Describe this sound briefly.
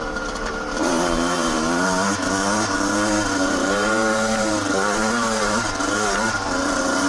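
Suzuki RM125 single-cylinder two-stroke dirt bike engine being ridden on a trail, revving up and dropping back over and over so its pitch keeps rising and falling, with a few short drops off the throttle.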